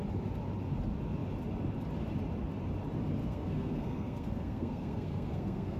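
Steady road and engine noise inside a pickup truck's cab at highway speed, a constant low rumble.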